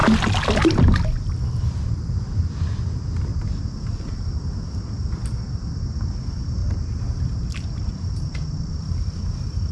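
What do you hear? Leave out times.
Steady high-pitched insect chorus, with scattered knocks, clunks and water sloshing from handling in a kayak.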